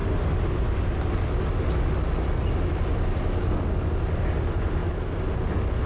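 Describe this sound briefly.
Steady, loud low rumble of a large diesel engine, from the car ferry at the landing.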